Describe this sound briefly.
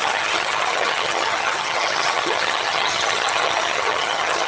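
Steady babbling of running stream water, with a scatter of small trickles and splashes.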